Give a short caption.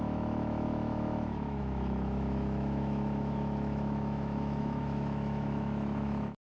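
Suzuki 2.5 hp outboard motor running steadily, driving a small kayak along a canal.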